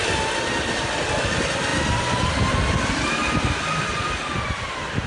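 Small three-wheeled delivery truck driving past close by, its small engine's pitch slowly rising and then falling as the sound eases off toward the end.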